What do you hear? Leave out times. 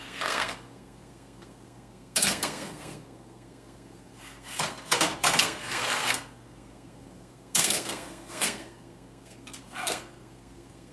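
Metal cookie sheets and the oven rack clattering and scraping in several separate bouts as trays of rolls are slid into the oven, over a steady low hum.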